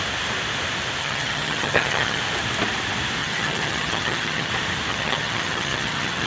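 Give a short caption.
Heavy rain pouring onto pavement, a steady even hiss.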